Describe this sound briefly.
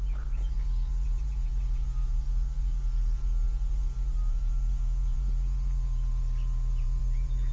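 Ambient sound-art composition: a low steady drone that slowly swells.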